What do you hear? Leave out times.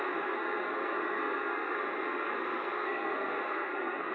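Bearcat CB radio receiving channel 28 on AM: a loud, steady hiss of static.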